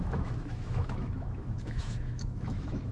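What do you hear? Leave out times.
Steady low rumble of a fishing boat sitting on open water.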